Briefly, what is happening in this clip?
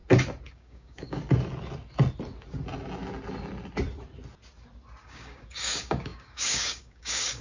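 Aerosol can of spray adhesive spraying in many short hissing bursts.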